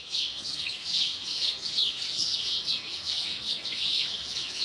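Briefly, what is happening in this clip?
A dense chorus of many small songbirds chirping and twittering together, short high chirps overlapping without a break.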